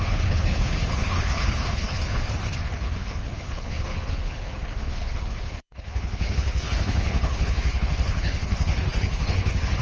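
Street traffic noise, a steady mix of vehicle engines with a deep low rumble. The sound cuts out abruptly for an instant about five and a half seconds in, then carries on.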